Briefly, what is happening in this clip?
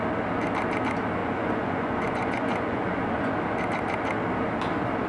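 Light plastic clicks and taps from handling a Toshiba laptop's keyboard and case parts, coming in several short clusters over a steady background hiss.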